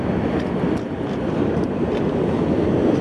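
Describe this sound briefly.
Sea surf breaking and washing over shoreline rocks, with wind buffeting the microphone.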